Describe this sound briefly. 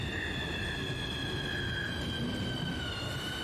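Keikyu 1000-series train's traction motors, fed by a Siemens IGBT VVVF inverter, whining as it pulls away, several tones sliding slowly lower over the rumble of wheels on rail. The motors groan as the wheels spin on the snowy rails.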